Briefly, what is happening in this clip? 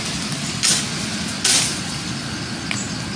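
Dry leaf litter rustling and crackling as a hand picks wild mushrooms from the forest floor.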